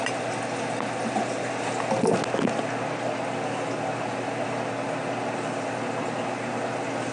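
Reef aquarium's pumps and circulating water running steadily, a low hum with a bubbling, liquid wash. A few light clicks early on are followed by a short cluster of louder knocks about two and a half seconds in, from the camera phone being handled and moved.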